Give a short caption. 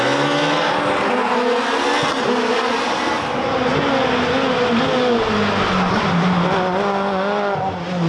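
Renault Clio RS rally cars' four-cylinder engines revving hard, the pitch climbing under acceleration and falling sharply on lifts and downshifts, several times over as cars pass one after another, with some tyre squeal in the corners.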